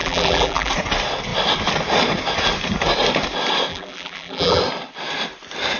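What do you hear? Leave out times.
Hardtail mountain bike rolling fast down a dirt and leaf-covered trail.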